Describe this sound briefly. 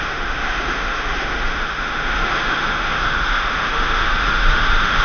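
Whitewater rapid rushing and splashing against the front of an inflatable raft held surfing in the current.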